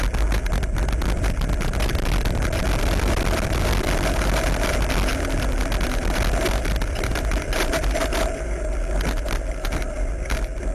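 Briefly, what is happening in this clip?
Wind buffeting the microphone of a camera riding along on a mountain bike, with frequent knocks and rattles as the bike jolts over a bumpy dirt trail.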